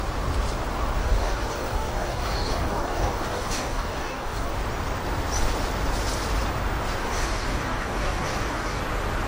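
Woodland ambience: small birds give scattered short, high chirps, with one brief whistle about two and a half seconds in, over a steady low rumble and hiss. A few soft clicks come through, the loudest about five and a half seconds in.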